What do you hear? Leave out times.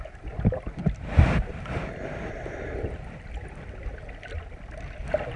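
Underwater sound through a GoPro housing.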